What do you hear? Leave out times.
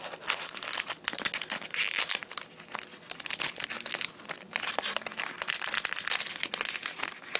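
A Pokémon trading-card booster pack's metallic plastic wrapper crinkling and tearing as it is opened by hand, in a continuous run of uneven crackles.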